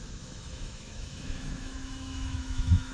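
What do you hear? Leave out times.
Electric motor and propeller of a small RC biplane droning steadily in flight, its pitch shifting a little with the throttle.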